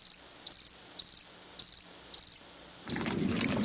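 Crickets chirping: five short, high-pitched pulsed chirps, about two a second. About three seconds in, a steady rushing noise takes over.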